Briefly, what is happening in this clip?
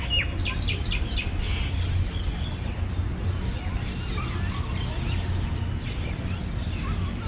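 Birds chirping and twittering, with two quick runs of rapid chirps, over a low steady background rumble.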